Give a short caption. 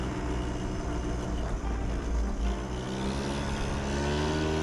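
Yamaha Jog scooter engine of a mini bike running under way.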